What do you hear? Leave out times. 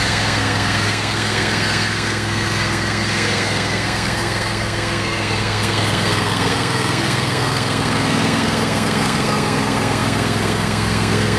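John Deere L118 lawn tractor engine running as the tractor drives slowly, working oil into its freshly rebuilt hydrostatic transmission. A slight rattle rides on the engine sound, which the owner thinks comes from the belt guard or from metal the belt is touching.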